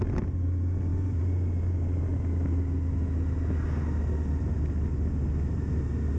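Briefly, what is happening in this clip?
Kawasaki Z750 motorcycle's inline-four engine running under way at a fairly steady speed, its note holding nearly constant with only slight rises and falls.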